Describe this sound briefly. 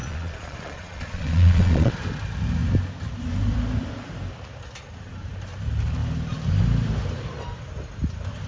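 Third-generation Toyota Tacoma pickup's engine running at crawling speed over rocks.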